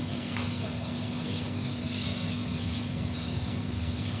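Bajaj motorcycle on fire, the flames burning with a steady rushing hiss and one short crack about half a second in.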